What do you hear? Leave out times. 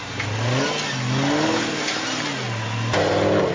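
Engine of an off-road rock-crawler buggy revving up and down over and over under load as it climbs a rocky slope.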